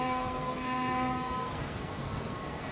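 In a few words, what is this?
horn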